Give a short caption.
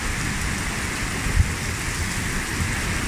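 Steady rain from a thunderstorm.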